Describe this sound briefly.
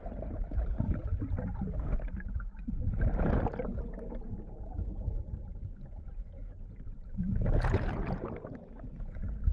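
Scuba diver's breathing heard underwater.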